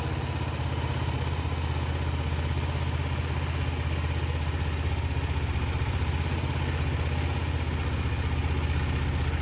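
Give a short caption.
Predator 420cc single-cylinder engine on a Mudskipper mud motor being started: a few short bursts as it turns over.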